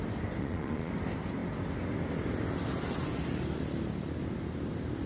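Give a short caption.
Steady road traffic noise from motorcycles and cars on the highway.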